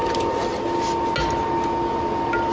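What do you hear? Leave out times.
Gloved hands setting a small MIG welding torch and a leather heat shield against a steel forklift axle.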